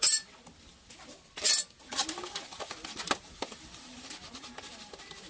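Crockery being washed by hand in a metal basin of soapy water: splashing with small clinks of bowls and plates, and two louder splashing clatters about half a second and one and a half seconds in.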